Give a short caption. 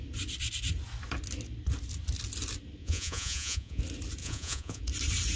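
Ink blending tool rubbed over embossed cardstock in quick, light strokes, applying red ink to the raised surface.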